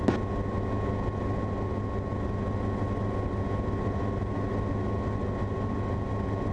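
Light helicopter's engine and rotors droning steadily in flight, heard inside the cabin, with a thin steady high whine over the drone. A single sharp click comes about a third of a second in.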